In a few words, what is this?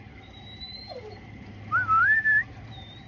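whistle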